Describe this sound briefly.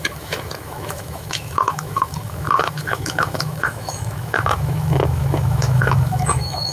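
Close-miked crunchy biting and chewing of chips.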